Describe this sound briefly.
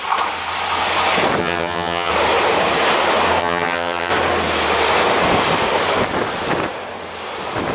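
A DR2800 diesel multiple unit passes close by on the adjacent track. The sound swells as it comes in.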